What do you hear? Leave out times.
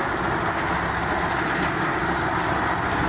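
Concrete mixer's engine running steadily under load while the drum turns.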